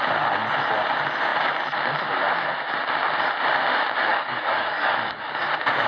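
Tecsun PL-680 portable radio tuned to 850 kHz on the AM band at night, giving a dense hiss of static with a weak signal from a distant station buried in it. A faint high whistle drops out about two seconds in and returns near the end.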